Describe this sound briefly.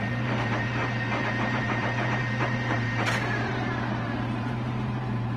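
Colchester engine lathe spindle running under power with a gear whine over a steady low hum.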